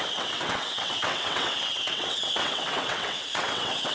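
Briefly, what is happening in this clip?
A dense barrage of beehive bottle rockets (Yanshui fengpao) firing continuously: rapid, overlapping pops and bangs under a constant high-pitched hissing whistle.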